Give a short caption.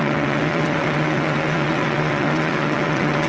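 Heavy rain pouring down on a paved yard and metal sheds, a dense steady hiss, over a steady machine hum with several held tones.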